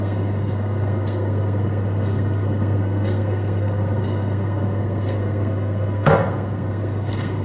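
A steady low hum with a few faint taps, and one sharp knock about six seconds in, the loudest sound: a wooden spoon striking the rim of a stainless steel pot of shredded cabbage.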